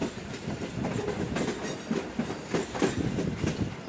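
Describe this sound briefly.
Passenger coaches of the 13UP Awam Express running on the rails, heard from an open carriage window: a steady, loud rumble with many sharp wheel clicks over the rail joints.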